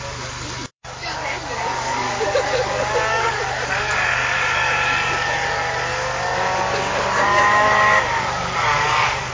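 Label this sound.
race car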